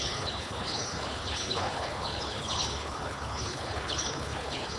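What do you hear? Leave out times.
Outdoor woodland ambience: small birds chirping again and again over a steady low hum, with no power tool or hammer blows standing out.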